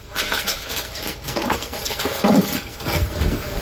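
A quiet room with a few faint, brief handling noises, from small cardboard blind boxes and vinyl mini figures being handled and set down.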